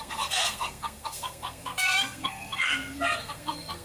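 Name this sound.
chicken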